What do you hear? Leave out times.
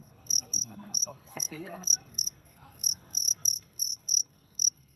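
A male fighting cricket chirping loudly.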